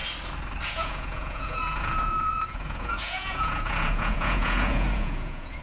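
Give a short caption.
Diesel engine of a loaded Thaco Forland dump truck running as the truck moves off along a dirt road.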